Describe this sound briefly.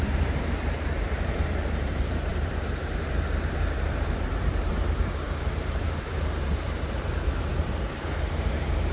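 Surf breaking and washing up a sandy beach, with slow swells in the noise, over a steady low rumble.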